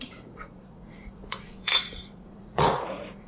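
A small ceramic bowl clinking a few times against a stainless-steel food-processor bowl as roasted squash and garlic are tipped in. The loudest clink comes about two seconds in, and a knock with a short ring near three seconds in sounds like the dish being set down on the counter.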